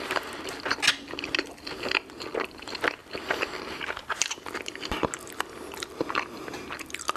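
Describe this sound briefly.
Close-miked chewing and biting of icing-glazed mini Cinnabon rolls: many small, irregular mouth clicks and smacks.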